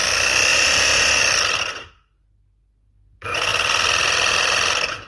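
A 3D-printed centrifuge's brushless motor and worm drive running with a steady high whine, in two runs of about two seconds each. Each run starts abruptly and dies away quickly.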